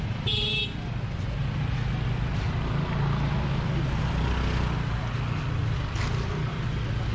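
Busy road ambience: motorbike engines running steadily, with people's voices in the background and a short beep about half a second in.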